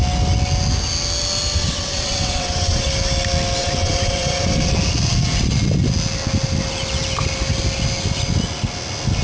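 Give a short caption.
Carl Goldberg Husky 400, an electric RC park-flyer plane, flying with a steady motor-and-propeller whine whose pitch wavers slowly as it moves about the sky.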